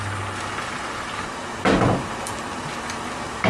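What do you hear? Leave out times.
A thin layer of beaten egg sizzling faintly in a nonstick frying pan over a gas flame. Sharp clacks of the pan and cooking utensils cut in over it.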